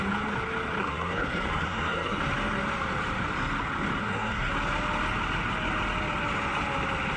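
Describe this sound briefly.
Engine of a tracked amphibious all-terrain vehicle running steadily as it crawls and floats through an icy river, an even drone with a faint wavering whine.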